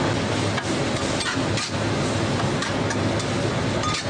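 Chicken giblets sizzling in hot oil in a stainless-steel wok while being stir-fried, with the spatula scraping and knocking against the pan several times.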